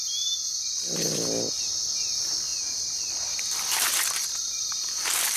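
Night rainforest ambience: a steady, high-pitched insect chorus, with a short low call about half a second in, a few faint falling chirps after it, and two brief bursts of rustling in the second half.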